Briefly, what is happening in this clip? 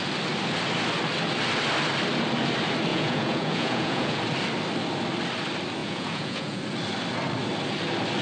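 Loud, steady rushing noise with no clear rhythm or tone, dipping slightly a few times.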